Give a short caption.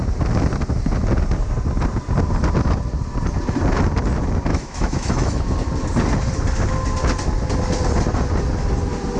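Mumbai suburban electric local trains running side by side at speed: wheels clatter over the rail joints under steady running noise, with the electric traction motors whining at shifting pitch through the first two-thirds.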